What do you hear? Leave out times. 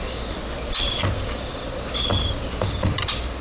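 Downy woodpecker pecking at seed on a feeder tray close to the microphone: sharp, irregular taps.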